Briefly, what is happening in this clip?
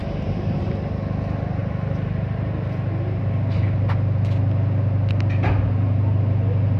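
Steady low hum of a ferry's engines and onboard machinery, heard out on deck.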